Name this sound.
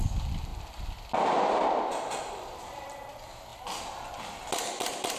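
airsoft pistol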